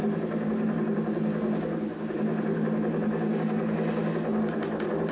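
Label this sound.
engine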